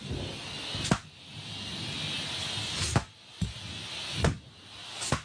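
Shop vac sucking at latex balloons, a steady rush of air broken by four sharp balloon pops about one to two seconds apart, the suction noise dropping after each pop and then building again.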